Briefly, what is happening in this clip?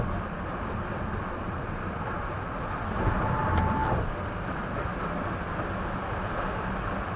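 Steady road noise of a car driving at highway speed, heard from a dashcam inside the cabin: a continuous tyre and engine rumble.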